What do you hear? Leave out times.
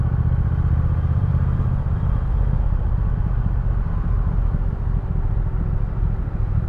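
Triumph Speed Twin's parallel-twin engine running steadily while the motorcycle is ridden along a mountain road, with wind rushing over the camera microphone.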